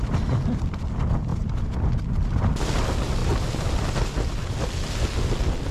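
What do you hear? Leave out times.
Storm-force wind gusts battering a Fjallraven Abisko Lite 2 tent, heard from inside: a loud, unbroken rush and buffeting of the fabric.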